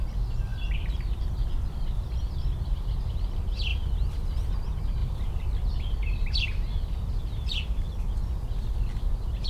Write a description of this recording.
06:00 Berlin, Tempelhofer Feld